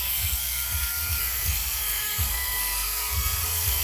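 Handheld electric angle grinder running steadily while it cuts sheet metal.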